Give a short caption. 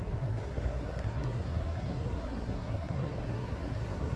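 A boat's engine running steadily, a low, even drone with no change in speed.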